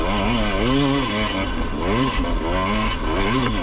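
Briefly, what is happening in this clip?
2016 KTM EXC 250 two-stroke enduro engine being ridden, revving up and falling back over and over.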